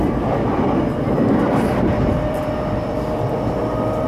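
JR East E233-6000 series electric train running, heard from inside the car: a steady rumble with one short knock about two seconds in, and a faint steady whine that grows clearer from about halfway.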